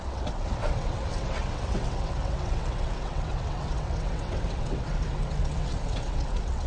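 Distant lawn-equipment engine running steadily: a low hum under an even rushing noise, with a few faint ticks.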